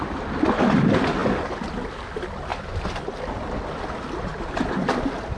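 Seawater splashing and sloshing close to the microphone as a person swims, loudest about half a second in.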